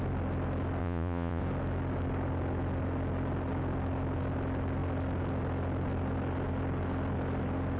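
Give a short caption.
Jabiru light aircraft's four-cylinder engine and propeller droning steadily in flight, heard loud inside the cockpit.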